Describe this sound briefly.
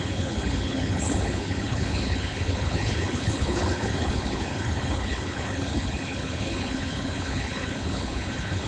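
Union Pacific coal train's hopper cars rolling past quickly, a steady rumble of steel wheels on rail with a faint high wheel squeal.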